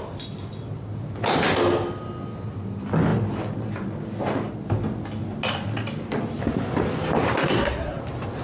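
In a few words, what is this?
car engine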